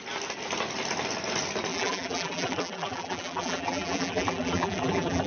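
Drag racing engine idling loudly, a steady rapid beat that grows heavier in the low end near the end.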